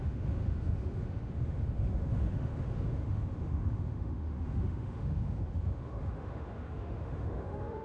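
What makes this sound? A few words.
rumble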